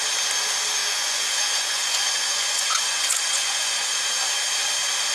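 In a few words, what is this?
handling noise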